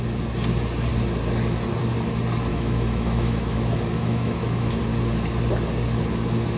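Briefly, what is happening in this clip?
A steady low hum.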